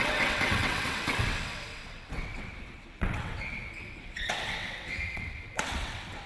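Badminton rally in a sports hall: sharp racket strikes on the shuttlecock about every second and a half, with short squeaks of shoes on the court floor between them.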